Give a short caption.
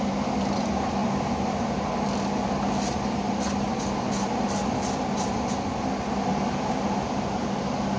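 Steady mechanical drone of a repair-shop bay, a low hum over an even noise.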